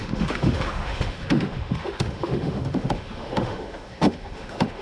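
Water splashing and slapping at a boat's side as a hooked shark thrashes alongside, with a run of short sharp knocks and splashes, the loudest about four seconds in.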